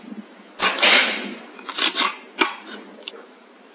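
A single shot from a Weihrauch HW100 .22 pre-charged air rifle, a sharp crack about a second in with a short noisy tail. About two seconds in comes a quick run of four clicks with a faint metallic ring, typical of the rifle's action being cycled to chamber the next pellet.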